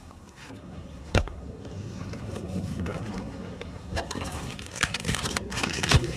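Handling sounds: a sharp knock about a second in, then rustling and crinkling as an individually wrapped wet-wipe packet is handled and torn open, with a couple of sharper snaps near the end.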